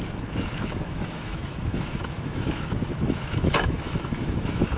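Wind buffeting the microphone of a phone carried on a moving bicycle, an uneven low rumble, with one brief scratchy sound a little before the end.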